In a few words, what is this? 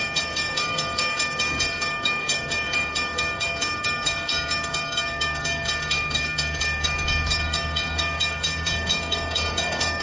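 crossing bell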